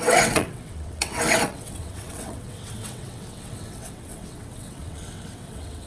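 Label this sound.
hand file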